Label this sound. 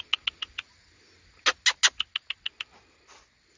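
call noise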